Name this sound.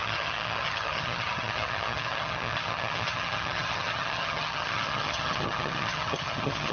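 forage harvester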